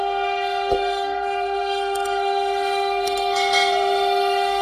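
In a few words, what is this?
train horn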